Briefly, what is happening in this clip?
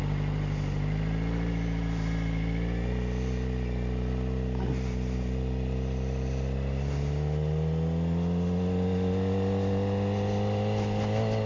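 Suzuki GSX-R sport bike engine heard from the rider's seat.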